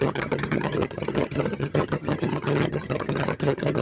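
Dense fireworks barrage: many shells bursting at once and in quick succession, a continuous run of overlapping bangs and crackles with no pause.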